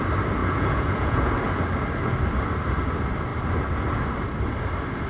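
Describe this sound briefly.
Rusi Gamma 200 motorcycle engine and exhaust accelerating hard from a standstill.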